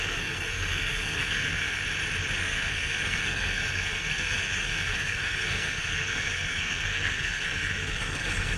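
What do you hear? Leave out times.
Steady wind rush over a helmet-mounted camera, with a BMW R 1200 GS boxer-twin engine running evenly underneath at cruising speed.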